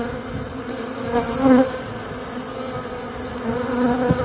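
Honey bees buzzing with a steady hum, swelling louder a few times as single bees fly close by.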